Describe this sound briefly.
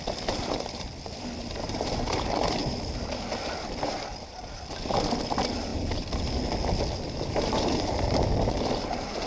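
Mountain bike riding fast down a dirt forest trail: tyres rolling and crunching over soil, leaves and roots, with the bike rattling and knocking over bumps. A heavy low rumble that swells and fades comes from wind on the microphone.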